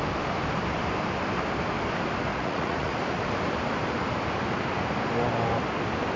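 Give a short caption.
Steady rush of spring water pouring over rapids in a fast, full stream, a constant churning with no breaks.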